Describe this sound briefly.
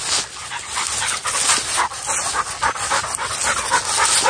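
Pointer dog panting hard, a rapid run of breaths, with rustling of tall grass.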